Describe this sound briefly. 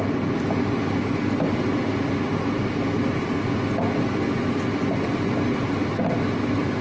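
Hands kneading raw ground meat in a bowl: scattered soft squelches and knocks.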